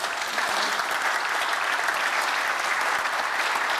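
A large audience applauding, many hands clapping together in a dense, steady stream.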